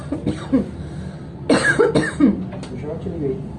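A person coughing, a short burst of two or three coughs about one and a half seconds in, with brief quiet speech-like sounds before and after.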